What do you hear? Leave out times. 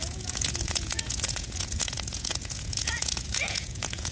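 Large bonfire of wooden pallets and branches burning hard, with dense, continual crackling and popping over a low rumble of flames.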